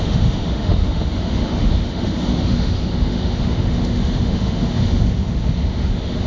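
Schlüter Super 1500 TVL tractor's diesel engine running steadily under load as it pulls a plough, with heavy wind buffeting the microphone.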